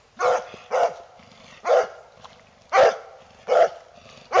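A coonhound barking at a gate: six loud, short barks, roughly one a second.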